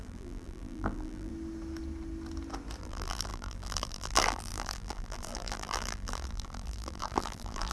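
Crinkling and tearing of a foil Pokémon booster-pack wrapper being opened by hand. It begins about two and a half seconds in as dense, irregular rustling and crackling.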